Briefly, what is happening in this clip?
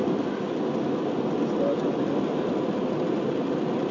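Airliner cabin noise in flight: the jet engines and rushing airflow heard from a window seat as a loud, steady, even rumble with a faint constant hum above it.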